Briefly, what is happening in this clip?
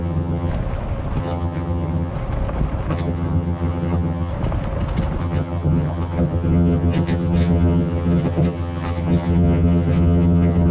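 Wind buffeting the microphone over the low rumble of a cart being driven, with a faint steady whine.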